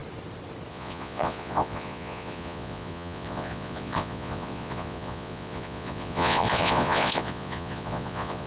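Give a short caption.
Plastic shrink wrap on a Blu-ray case being slit with a dime and peeled away. It crinkles and tears in short scattered bursts with sharp clicks.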